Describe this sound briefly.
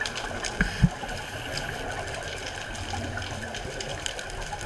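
Scuba diver breathing through a regulator.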